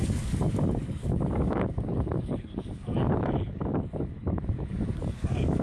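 Wind buffeting the microphone, a loud, gusty rumble that rises and falls.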